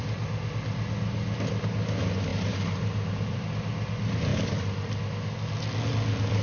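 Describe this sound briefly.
Deutz-Fahr tractor engine working under load to drive an FAE UMM/DT forestry mulcher as its rotor shreds felled tree branches.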